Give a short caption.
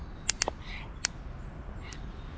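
About ten sharp, irregularly spaced taps and clicks of a Peltonen Ranger Puukko M07 knife slicing meat against a wooden cutting board. A few short bird calls sound faintly in the background.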